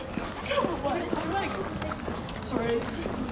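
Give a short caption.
Steady footsteps of someone walking on a tarmac street, with people's voices talking indistinctly in the background.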